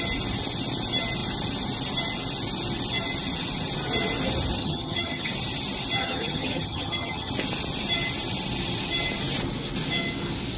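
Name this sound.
hiss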